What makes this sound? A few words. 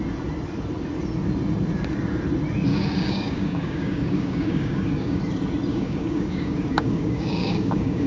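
animal calls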